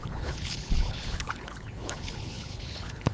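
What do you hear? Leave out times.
Shallow salt water sloshing and lapping around a wader's legs, over a steady low wind rumble on the action camera's microphone, with scattered light clicks and small splashes.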